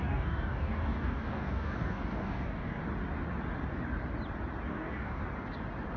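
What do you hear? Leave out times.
Jet airliner's engine rumble slowly fading as it climbs away after takeoff.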